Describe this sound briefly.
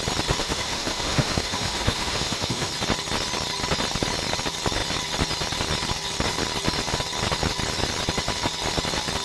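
On-car brake disc lathe turning a brake rotor on the hub while its tool bits skim both faces of the disc: a steady, grainy cutting hiss with a faint steady whine.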